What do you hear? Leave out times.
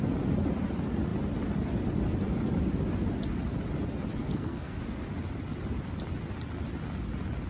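Steady rain falling throughout. A low rumble of thunder builds.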